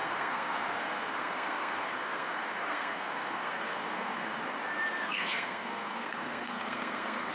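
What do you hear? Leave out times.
Steady rushing outdoor background noise.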